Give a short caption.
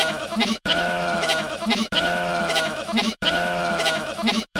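A run of animal calls.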